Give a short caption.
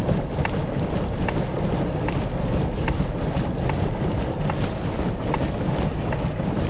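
Wind buffeting the microphone on a pedal boat under way, with water moving past the hull.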